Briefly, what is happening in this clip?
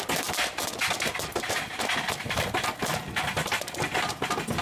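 Metal shopping trolley loaded with potted plants being pushed over paving slabs: its wheels and wire frame rattle and clatter in a dense, uneven run of knocks.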